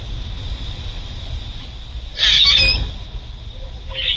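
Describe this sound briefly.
Grackles giving harsh, squawky calls.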